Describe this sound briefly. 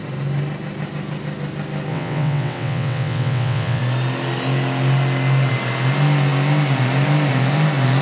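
Hot Farm class pulling tractor's diesel engine making a pull.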